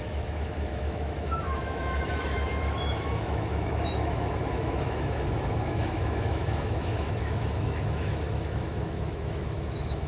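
VRE commuter train rolling slowly by as it arrives, its trailing MPI MP36PH-3C diesel locomotive's 16-cylinder EMD engine giving a heavy, steady rumble that grows louder as the locomotive draws level. A brief metallic squeal from the wheels and brakes comes about a second in.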